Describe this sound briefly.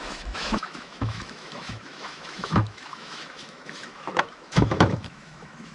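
Scattered knocks, scuffs and rustles of camping gear being handled on a sand beach: a plastic barrel is carried over and set down on the sand.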